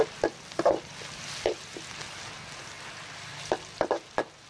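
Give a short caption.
Sliced shallots frying in hot oil in a steel wok.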